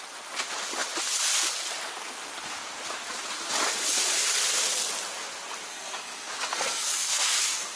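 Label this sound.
wind and waves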